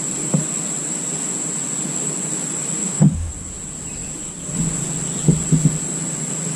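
Insects droning in a steady high-pitched whine, with a few dull knocks, the loudest about three seconds in.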